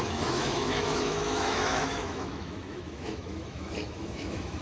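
Monster truck's supercharged V8 running hard as the truck drives across the dirt, then dropping to a lower, rougher rumble about two seconds in.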